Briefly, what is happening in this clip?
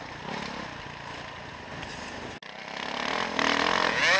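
Dirt bike engine revving up and down as it is ridden hard, the pitch rising and falling with the throttle.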